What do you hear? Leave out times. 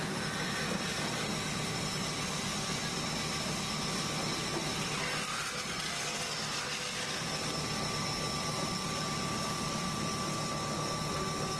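Hyd-Mech S-23A horizontal band saw running, its blade cutting through rectangular steel tubing: a steady machine hum with several high steady whining tones.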